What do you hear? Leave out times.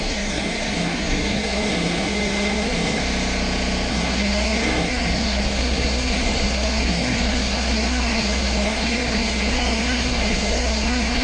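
A motor-driven machine running with a steady hum and a fine low pulsing.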